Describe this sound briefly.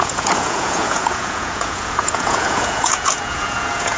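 Light rain pattering.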